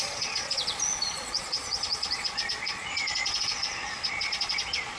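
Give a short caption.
Songbirds singing.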